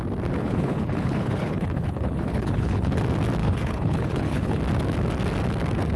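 Storm-force wind blasting across the microphone: loud, continuous wind noise, heaviest in the low rumble, swelling slightly about a second in.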